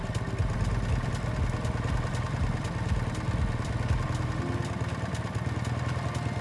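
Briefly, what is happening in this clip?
Motorbike engine running steadily, a continuous low rumble that doesn't stop or change much.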